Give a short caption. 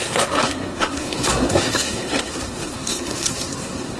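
Artificial flowers rustling and crinkling as hands handle and rearrange them in their vases, with scattered light clicks and taps of stems and leaves.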